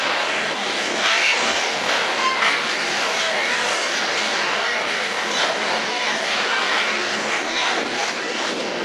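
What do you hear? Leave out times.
Loaded coal hopper cars rolling past: a steady rolling rattle of steel wheels on rail, with irregular clicks and occasional light high squeals from the wheels.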